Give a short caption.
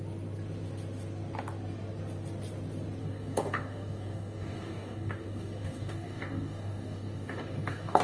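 Light clicks and taps of a kitchen knife against a plastic container while shallots are peeled and trimmed.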